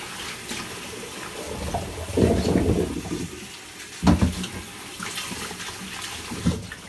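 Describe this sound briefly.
Kitchen tap running into a basin of water while hands swish and rinse bunches of paragis grass, with small splashes and clicks.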